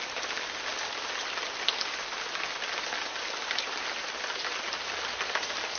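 Rain pattering: a steady faint hiss with scattered small drop ticks.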